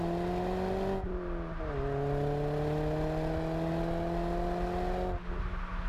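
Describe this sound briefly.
Alfa Romeo Giulietta Quadrifoglio Verde's turbocharged 1750 TBi four-cylinder, breathing through a Supersprint exhaust, heard from inside the cabin as the car pulls through the gears.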